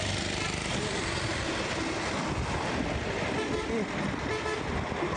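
Road traffic heard from a moving bicycle, with wind rushing over the microphone. A bus passes close by at the start, and a vehicle horn toots about halfway through.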